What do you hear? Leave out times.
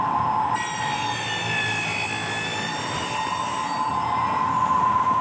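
Horizontal milling machine running with a steady whine.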